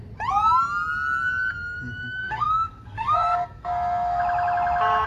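Emergency vehicle siren sounding in bursts: a wail rises about half a second in and holds high, then two short rising whoops, then a steady horn-like tone and a quick pulsing pattern near the end.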